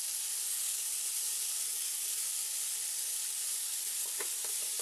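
Diced potatoes and poblano chile strips sizzling steadily in hot oil in a nonstick frying pan, stirred with a wooden spoon. There are a few light knocks near the end.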